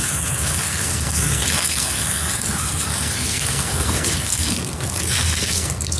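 Soapy water trickling and running on a wet carpet sample, heard as a steady hiss, with a sharp short knock near the end.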